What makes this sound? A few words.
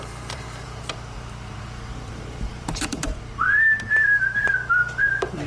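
whistling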